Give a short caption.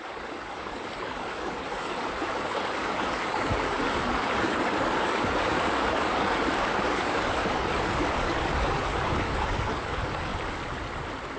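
Running water, an even rushing like water spilling from a spa into a pool.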